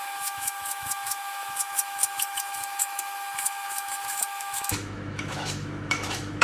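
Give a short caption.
A knife slicing cooked meat on a plastic cutting board in quick clicking strokes over a steady high-pitched whine.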